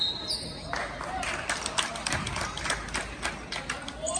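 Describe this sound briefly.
A basketball bouncing on a gym's hardwood floor during a game, with players and spectators calling out across the hall.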